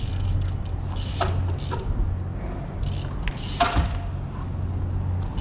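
Trials bike hopping on its back wheel onto wooden sleepers: several sharp knocks of the tyre and bike landing, the loudest about four seconds in, over a steady low hum.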